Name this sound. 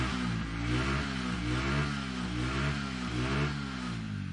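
motorcycle engine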